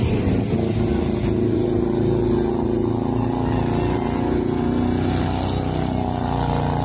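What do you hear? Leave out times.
Eight-cylinder off-road racing truck engine revving hard, its pitch rising and falling again and again, as the truck drives through deep mud and muddy water.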